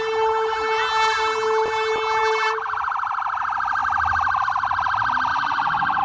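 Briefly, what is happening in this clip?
Fire truck siren passing in a fast yelp.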